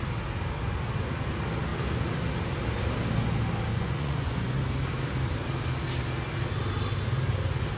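Street traffic: motor scooters and cars passing, a steady low hum of engines and tyres.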